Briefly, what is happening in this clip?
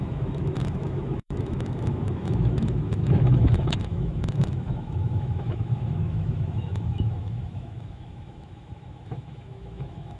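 Car engine and road rumble heard from inside the cabin while driving.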